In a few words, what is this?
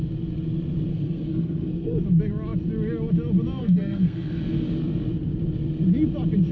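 motorcycle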